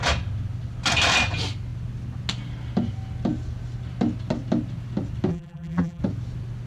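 Whiteboard eraser wiping across the board in two short swishes, then a marker drawing on the whiteboard, its tip making a quick string of short taps and scratches.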